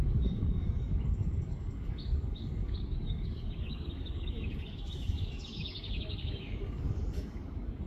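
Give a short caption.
Birds chirping repeatedly over a constant low rumbling noise.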